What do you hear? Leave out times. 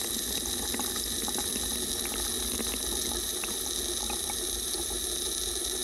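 Steady rushing water inside the water-filled pressure chamber.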